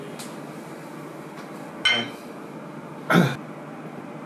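Two short clinks of glassware and tableware on a table, about two seconds in and again a second later, over faint steady background noise.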